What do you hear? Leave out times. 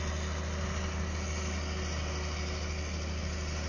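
Diesel engine of a heavy earthmoving machine running steadily: a low, even hum with a constant tone and no revving.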